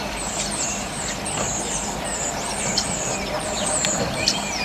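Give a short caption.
A flock of common starlings calling all together: a continuous chatter of many short, downward-sliding whistles.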